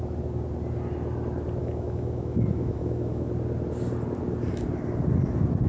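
A steady low mechanical hum, with a low bump about two seconds in and a run of rumbling low bumps near the end.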